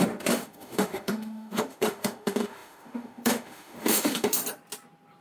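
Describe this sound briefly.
Steel parts of a buggy chain-drive spool clinking and knocking together as they are fitted by hand: carrier plates, sprocket and brake disc set onto the bearing housing.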